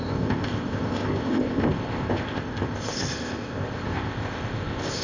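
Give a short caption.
An articulated electric tram passes close by: its wheels clatter over the rail joints and it gives a steady whine.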